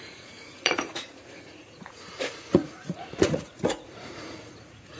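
A few light metallic clinks and knocks, scattered irregularly over the first four seconds. They come from a steel bar being handled against an oak barrel's head and metal hoop.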